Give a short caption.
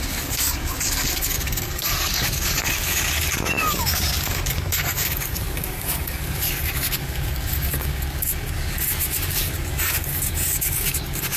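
Young kittens mewing.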